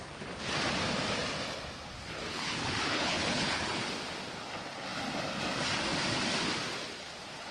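Small sea waves breaking and washing up a sandy beach, the surf swelling and fading three times.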